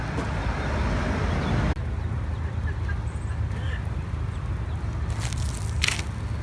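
Outdoor background noise: a steady low rumble that drops off sharply about one and a half seconds in, a few faint high chirps in the middle, and two sharp clicks near the end.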